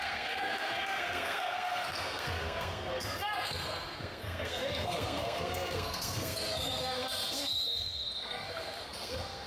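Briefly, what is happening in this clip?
A basketball game on a hardwood gym floor: the ball bounces and dribbles, sneakers give brief high squeaks several times, and players and spectators shout, all echoing in the large hall.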